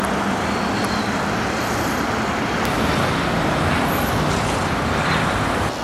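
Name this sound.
traffic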